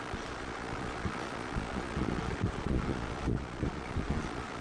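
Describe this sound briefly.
Handling noise on a hand-held camera's microphone: irregular soft low bumps and rumble over a steady faint hum.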